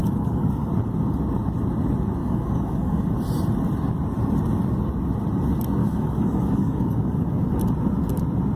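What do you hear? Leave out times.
Steady rumble of cabin noise inside a Boeing 737 MAX-8 on approach: its CFM LEAP-1B engines and the airflow over the fuselage, heard through the window seat.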